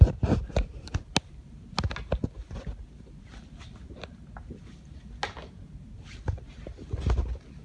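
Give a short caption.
A beagle puppy chewing on and knocking about a clothes hanger: irregular clicks, knocks and crunches in clusters, with short pauses between.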